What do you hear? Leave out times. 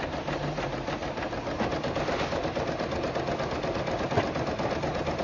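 Brother Innov-is 700E embroidery machine stitching lettering: a steady run of rapid needle strokes.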